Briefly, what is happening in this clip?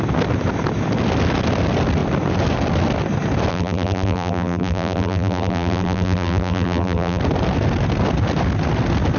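Wind buffeting the microphone: a loud, steady rushing noise with a low rumble.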